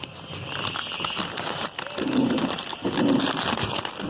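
Clear plastic packaging crinkling and rustling as it is handled, with scattered small crackles and a single knock near the end.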